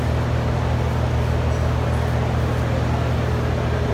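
Steady low mechanical hum, like large ventilation fans running. A brief wavering call or voice comes just before the end.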